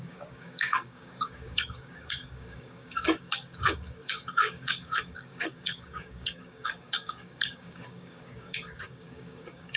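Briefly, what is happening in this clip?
Close-miked eating of dry-fried pork.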